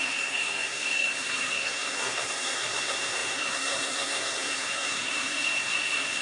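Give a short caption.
Mini blender's motor running steadily at full speed, blending pancake batter, with a steady high whine over the motor noise.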